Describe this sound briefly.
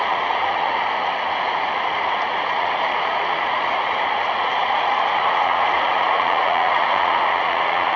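Steady, even hissing noise on an old, narrow-band film soundtrack, with no distinct cheers, whistles or kicks standing out.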